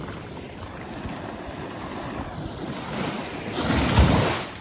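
Surf washing onto a sandy shoreline, with a wave breaking that swells to its loudest about four seconds in and then falls away.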